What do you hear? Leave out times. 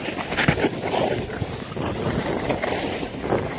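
Skis sliding and scraping over packed snow, mixed with wind rushing over the phone's microphone. The noise grows gradually louder over the stretch.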